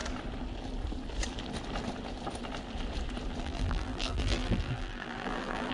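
Steady low rumble, with a constant low hum running under it and scattered light clicks and taps.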